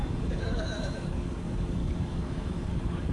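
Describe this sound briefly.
Low, steady rumble of a vehicle engine running.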